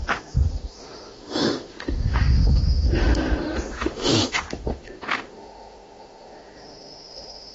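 Footsteps on a dirt forest trail with scattered knocks and muffled low rumbles, loudest in the middle, then a faint fast high trill near the end.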